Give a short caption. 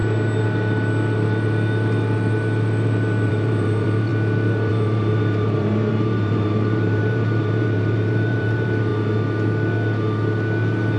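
Case IH MX285 tractor running steadily with its PTO-driven pull-type forage harvester (chopper) turning over as chopping starts, heard from inside the tractor cab: a low engine hum with a steady high whine over it.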